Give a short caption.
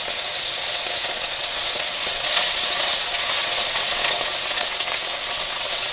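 Poplar fieldcap mushrooms frying in hot oil in a pan: a steady crackling sizzle with many small pops.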